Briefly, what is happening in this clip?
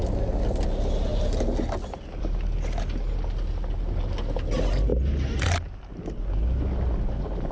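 An SUV driving slowly over a rough gravel and rock track, picked up by a camera mounted on its side: a loud, steady low rumble from the engine, tyres and shaking body.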